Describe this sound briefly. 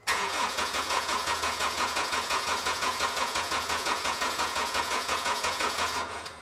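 Car engine cranked over on its starter motor for a compression test.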